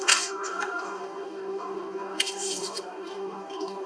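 Soldering work on a circuit board: small clicks of the iron tip and tweezers, and a brief hiss about two and a half seconds in, over a faint steady hum.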